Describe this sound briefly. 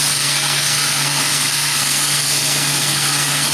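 John Deere W550 combine harvester working as it cuts winter wheat: a loud, steady engine drone with a broad hiss over it.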